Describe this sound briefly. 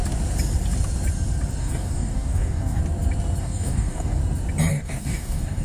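Car interior: steady low engine and tyre rumble of a car driving slowly.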